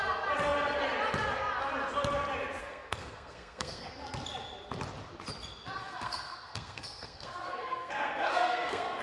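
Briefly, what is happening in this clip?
Basketball bouncing on a gym floor during a game, with players and spectators calling out almost throughout, echoing in the hall.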